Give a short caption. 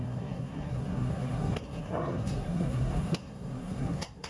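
Metal tongs knocking and scraping in a black steel pan on a gas burner as butter and garlic start to cook, about half a dozen sharp clinks spread through. A steady low hum runs underneath.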